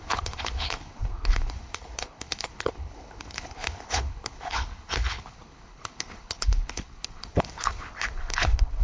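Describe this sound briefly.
A knife slicing a green bell pepper on a small plastic cutting board.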